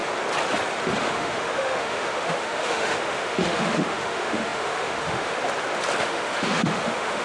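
Steady rush of river water running through a shallow rapid, with a few soft low knocks now and then, the clearest near the end.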